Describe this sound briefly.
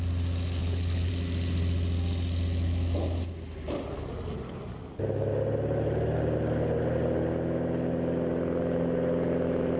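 Light aircraft piston engine and propeller of a Barrows Bearhawk. First it is heard onboard as a loud, dense rumble mixed with wind noise during low flight.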